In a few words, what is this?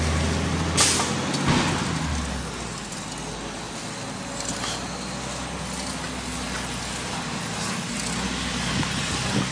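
garbage truck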